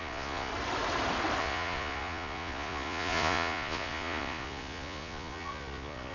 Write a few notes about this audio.
sound of the waves, At the beach, Zoom H2n MS+XY +Sptial Audio